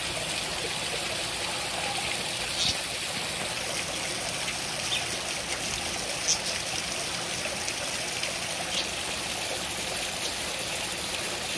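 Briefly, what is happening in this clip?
Small backyard pond waterfall spilling over rocks, a steady trickling and splashing of water.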